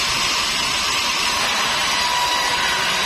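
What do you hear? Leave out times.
Vertical band saw mill running and sawing meranti bukit timber into boards: a steady, even hiss with a few faint high whining tones.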